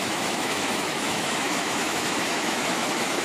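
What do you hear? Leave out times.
Waterfall: white water pouring over and between boulders, a loud, steady rush with no break.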